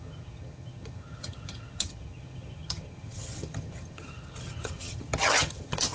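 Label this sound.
plastic wrap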